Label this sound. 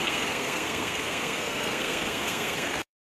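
rushing water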